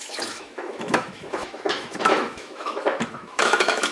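Kitchen handling clatter: water poured into a Thermomix mixing bowl at the start, then knocks and clatters as the bowl and its plastic lid are handled and fitted, loudest near the end.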